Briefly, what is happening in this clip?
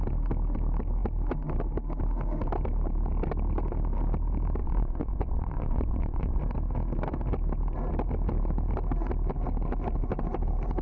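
Wind buffeting the microphone of a camera mounted on a moving bicycle, a loud steady low rumble, with frequent small clicks and rattles from the ride.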